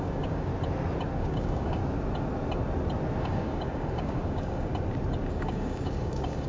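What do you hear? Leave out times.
Car driving along a highway, a steady road and engine noise heard from inside the moving car.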